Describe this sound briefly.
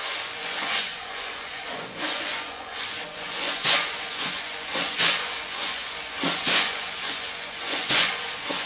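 Wire brush sweeping across a snare drum head.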